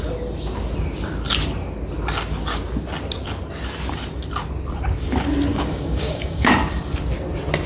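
Close-up eating sounds: chewing and mouth clicks with small scattered clicks of chopsticks and dishes, and one sharp click about six and a half seconds in.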